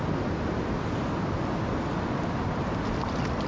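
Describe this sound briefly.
Steady rush of a fast-flowing, high-running mountain river.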